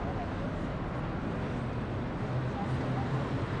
Stadtkern, Essen, Deutschland - essen, main station, traffic underpass
In einer Verkehrsunterführung unter den Eisenbahnschienen. Die Klänge von Verkehr und Menschen die vorbeiziehen.
Inside a traffic underpass under the railway tracks. The sounds of traffic and people passing by.
Projekt - Stadtklang//: Hörorte - topographic field recordings and social ambiences